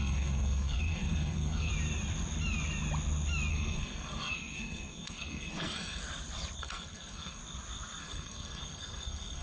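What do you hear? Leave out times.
Steady high-pitched chorus of crickets and other insects by a river.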